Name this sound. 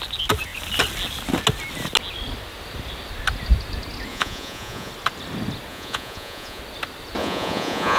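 hoe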